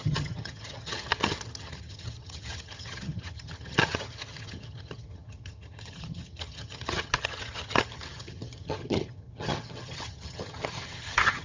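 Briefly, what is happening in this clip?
Plastic courier mailer bag crinkling and rustling in the hands, with irregular crackles and clicks, as it is cut open with scissors and a cardboard box is pulled out of it.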